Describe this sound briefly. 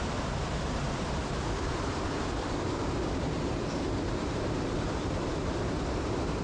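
Steady, loud rush of running water.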